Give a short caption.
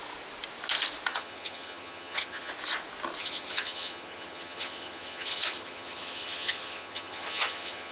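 A sheet of origami paper being folded and creased by hand: irregular rustling with short, sharp crackles as fingers press and slide along the folds.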